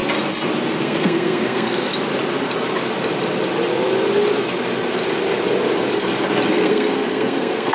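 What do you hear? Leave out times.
Scattered light clicks and metal knocks of cart parts being handled and fitted together during assembly.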